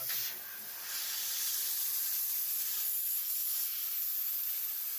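A compressed-air blow gun hissing steadily as it blasts dirt off a Hydro-Gear ZT-2800 transmission housing. It rises and falls a little in loudness.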